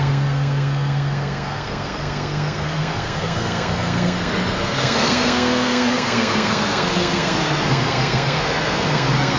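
Turbocharged diesel engine of a John Deere 4955 super farm pulling tractor running at the start line, its note rising and falling a little around the middle. A thin high whine climbs steeply in pitch over the first half and then holds.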